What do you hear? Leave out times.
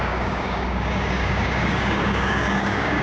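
Freight train cars rolling past on steel rails, a steady rumble and clatter of wheels.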